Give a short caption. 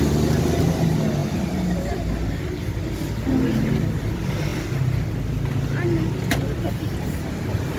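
City street traffic: cars driving past on a busy road.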